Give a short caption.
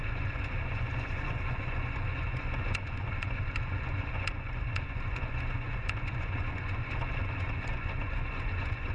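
Yamaha motorcycle engine of a Legends race car running steadily at low speed, heard on board.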